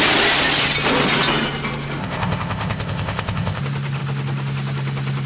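A loud crash, like something smashing, that dies away over about two seconds, then a steady low hum.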